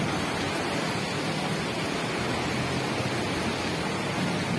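Torrential rain pouring onto a flooded street, a steady even hiss.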